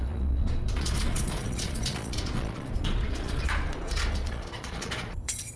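Keys and a chain rattling against the bars of a chained metal gate as the padlock is worked, ending in a single sharp clatter about five and a half seconds in as the keys drop onto the concrete floor. A low steady hum runs underneath.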